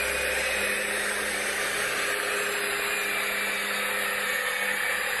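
A LiuGong 414 motor grader's diesel engine running steadily as it grades soil, heard under a loud, even hiss.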